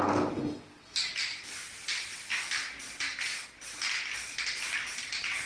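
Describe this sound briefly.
Aerosol spray paint cans in use.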